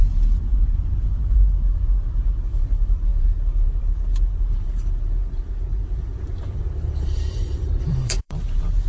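Low, steady rumble of a car heard from inside the cabin, engine and road noise, with a brief cut-out about eight and a half seconds in.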